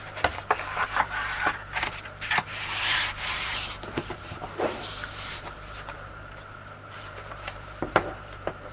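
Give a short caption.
Irregular rubbing and scraping of a foam-core-mounted canvas and picture frame being handled and fitted together, with a few sharp clicks and knocks.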